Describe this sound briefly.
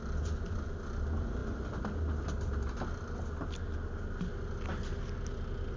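Iveco Urbanway 12 city bus engine idling steadily while the bus stands at a stop, with a few scattered clicks and knocks.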